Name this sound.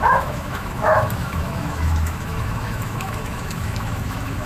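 dog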